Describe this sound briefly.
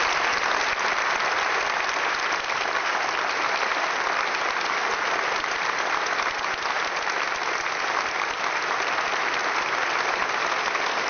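Audience applause.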